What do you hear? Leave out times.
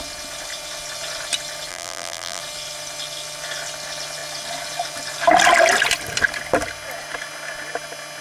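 Pool water lapping and splashing over a steady hum.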